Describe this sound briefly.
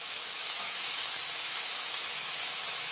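Wet bathua leaves steaming and sizzling in a hot steel kadhai.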